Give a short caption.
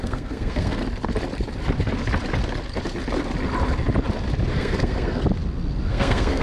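Wind buffeting the microphone of a mountain bike ridden down a trail, mixed with tyre noise and frequent rattles and knocks from the bike over rough ground.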